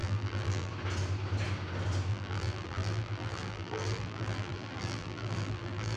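Mahindra 265 DI tractor's three-cylinder diesel engine running steadily at low revs, with a regular clatter about twice a second over the engine's low hum.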